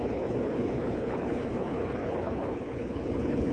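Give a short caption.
Ferry engine running with a steady drone, heard on the open deck with wind buffeting the microphone.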